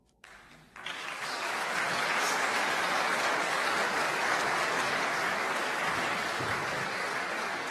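Audience applauding, starting about half a second in after a brief silence and easing off near the end.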